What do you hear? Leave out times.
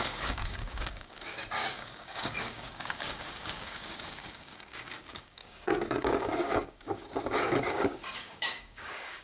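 Cardboard box and clear plastic bag being handled as a cycling helmet is unpacked.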